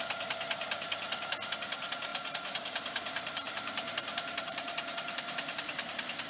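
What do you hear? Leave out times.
Rigitrac SKH95 tractor's diesel engine running steadily under load, driving a boom-mounted Mense RP 8L rotary clearing shear cutting scrub. A steady high whine rides over the fast engine pulse.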